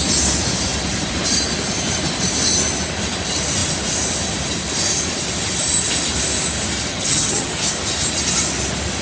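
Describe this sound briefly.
Freight cars of a CN freight train rolling past on a curve: a steady rumble and clatter of steel wheels on rail, with high-pitched flange squeal from the wheels coming and going.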